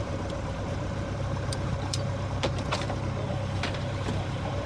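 Ketch's engine running steadily with a low hum, with a few sharp knocks and taps over it a little after two seconds in and again just before four seconds.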